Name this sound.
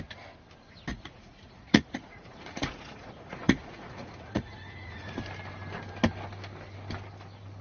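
knocking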